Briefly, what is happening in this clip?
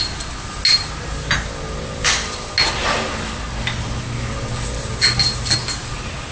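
Crockery clinking lightly: about ten scattered clinks, each with a brief ring.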